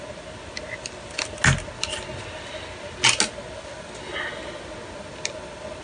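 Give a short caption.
Hands handling a glue tube and small parts on a rubber repair mat: scattered light clicks and taps.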